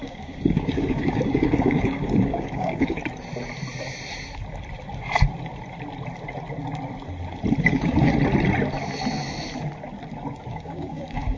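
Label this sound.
water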